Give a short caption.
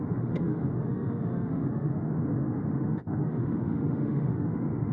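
Steady car-cabin road and engine noise from a moving car, coming through a phone's live-stream audio, muffled.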